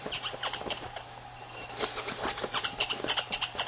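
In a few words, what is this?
paper towel rubbing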